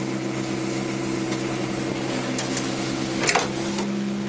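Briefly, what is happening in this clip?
Fishing trawler's engine and deck machinery running with a steady multi-tone hum while the full trawl net hangs over the hopper.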